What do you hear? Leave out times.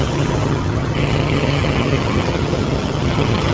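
Steady road traffic noise, with cars driving past on a street.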